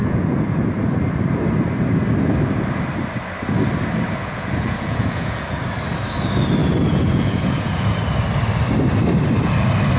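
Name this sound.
jet engine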